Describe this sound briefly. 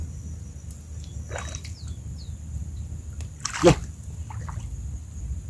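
Bare feet stepping and sloshing in shallow water at a sandy shoreline: faint small splashes.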